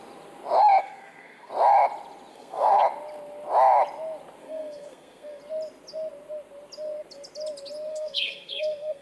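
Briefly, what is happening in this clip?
Birds calling.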